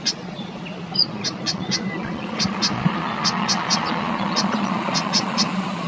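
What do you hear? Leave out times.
Stonechat calling: runs of quick, hard clicking notes, with now and then a single thin whistled note before a run.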